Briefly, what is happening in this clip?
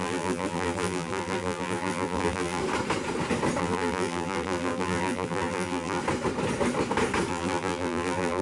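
Indonesian passenger train coaches rolling past close by, their wheels clattering over the rail joints in a fast clickety-clack over a steady rumble.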